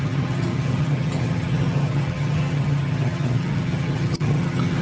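Steady low hum with an even hiss over it, unbroken except for a brief dip about four seconds in.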